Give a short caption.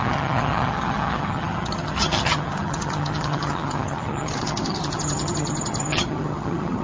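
Starling calls: short high chirps and whistles with several clicking rattles.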